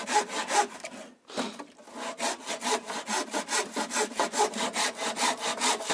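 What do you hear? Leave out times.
Hand saw cutting through a green-painted wooden board from a dismantled pedal boat, in quick, steady back-and-forth strokes.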